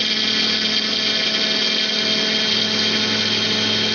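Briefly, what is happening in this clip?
CNC mill spindle whining steadily as a small end mill cuts a clearance pass into a turning Stone Hopea burl ring blank.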